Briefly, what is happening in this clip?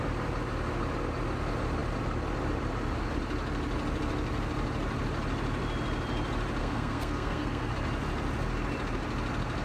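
Kirovets K-700A tractor's V8 diesel running steadily under load while pushing and compacting silage.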